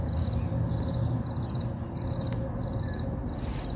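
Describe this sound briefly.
Crickets chirping.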